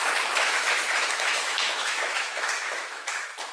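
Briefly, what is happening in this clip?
Audience applauding.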